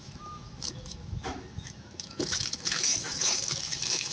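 Clear plastic shrink wrap crinkling and rustling as it is pulled off a boxed product, with a few faint clicks at first and a louder run of dense crackling from about halfway.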